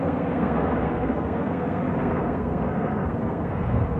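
Steady machinery noise, a hiss over a low rumble with faint humming tones, on the runway around the landed space shuttle orbiter.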